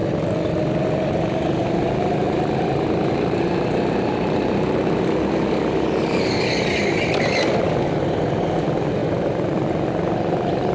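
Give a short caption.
Go-kart engines running under the driver, the pitch rising and falling with the throttle through the corners. Short tyre squeals come now and then.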